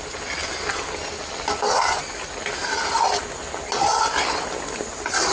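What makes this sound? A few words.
spoon stirring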